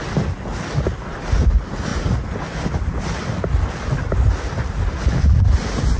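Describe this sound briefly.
Footsteps swishing through tall meadow grass at a steady walking pace.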